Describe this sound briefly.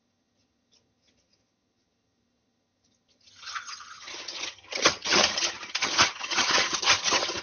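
Crisp roasted seaweed sheets and their plastic tray crunching and crackling in short, separate bursts.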